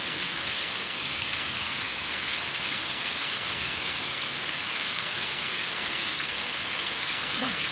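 Heavy rain pouring down steadily onto the ground and roofs, a dense even hiss with no let-up.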